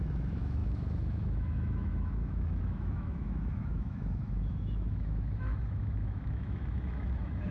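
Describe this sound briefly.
Heavy city road traffic passing close by: motorcycles, auto-rickshaws, cars and vans, a steady, loud mix of engine noise and tyre rumble.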